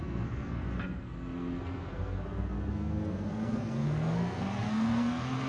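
Sports car engine accelerating hard away from a standstill. A low rumble gives way to a rising engine note that climbs in steps as the car shifts up.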